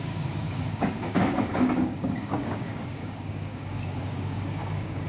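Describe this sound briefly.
Crawler excavator's diesel engine running steadily.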